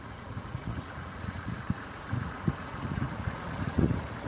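Tractor engine running, with uneven low chugging and a stronger thud about four seconds in.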